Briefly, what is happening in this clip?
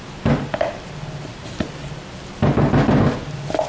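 Plastic pitchers and a silicone spatula knocking and clinking against each other and the stainless steel worktop as soap batter is poured and scraped out, with a few faint squeaks.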